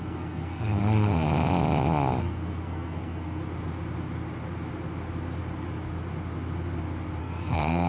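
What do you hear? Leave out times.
A man snoring in deep sleep.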